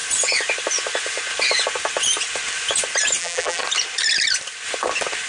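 Baking paper crackling and rustling as it is handled and folded over a slab of dough, a rapid run of small clicks. Short high chirping squeaks come over it, the loudest a little before the end.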